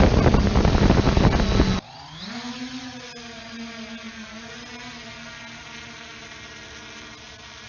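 3DR quadcopter drone: at first a loud rush of propeller and wind noise on the drone's onboard camera. About one and a half seconds in, this gives way to the drone heard from the ground, a quieter, steady propeller hum whose pitch rises as it climbs and then holds.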